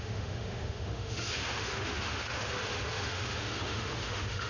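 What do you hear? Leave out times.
Tap water running into a steel basin, with splashing as boiled udon noodles are rinsed and rubbed by hand.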